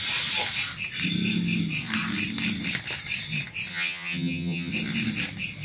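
Crickets chirping in a steady high-pitched pulse, about four or five chirps a second.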